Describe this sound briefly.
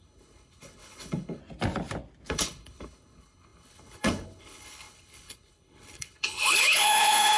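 Kobalt brushless cordless die grinder: a few clicks and knocks as the battery is fitted.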